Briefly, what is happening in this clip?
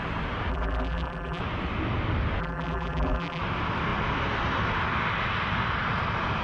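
Jet airliner engines running loud and steady.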